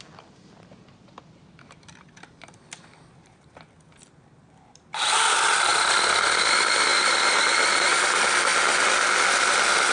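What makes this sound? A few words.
chainsaw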